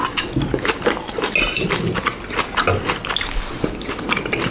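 Forks clicking and scraping on plates during a meal, a scatter of small irregular taps with a louder clink about one and a half seconds in.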